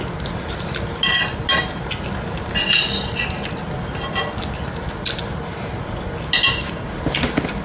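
A metal spoon clinking against a ceramic bowl while scooping rice: about six light, sharp clinks spread out over the few seconds.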